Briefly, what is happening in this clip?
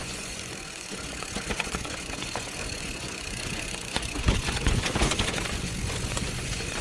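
Mountain bike rolling downhill on a stony dirt singletrack: a steady low rush of wind on the camera's microphone and tyre noise, with the bike rattling and knocking over rocks and roots, louder jolts several times.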